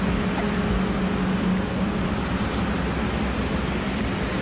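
Highway traffic going past: a steady rush of tyre and engine noise with a low, even hum running under it.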